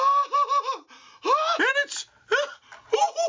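A man squealing in excited delight: four high-pitched, wavering cries, the first rising sharply at the start, with short breaks between them.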